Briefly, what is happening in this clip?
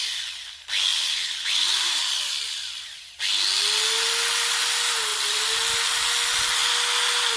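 Angle grinder test-run for the first time after its repair, with its carbon brushes refitted: it is switched on in a few short bursts, each spinning up and coasting down.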